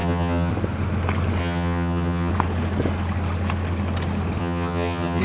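Boat engine running steadily, a low, even drone.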